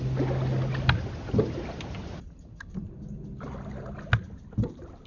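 Low steady hum of a small motor, which stops about a second in and returns for about a second and a half near the middle, with a few sharp knocks.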